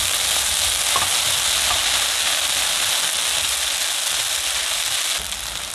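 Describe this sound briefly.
Potato, onion and egg mixture sizzling steadily in an oiled nonstick frying pan as it is stirred, with occasional sharp knocks of the utensil against the pan. The sizzle swells a little around the time soy sauce goes in.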